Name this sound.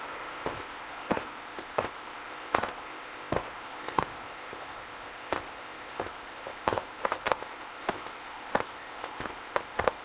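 footsteps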